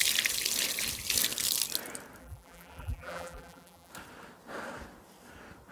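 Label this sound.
water tap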